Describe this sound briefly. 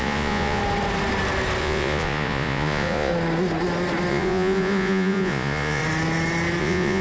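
Rotax DD2 race kart's 125 cc single-cylinder two-stroke engine at racing speed, heard onboard.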